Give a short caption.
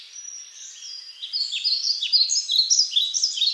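A songbird singing.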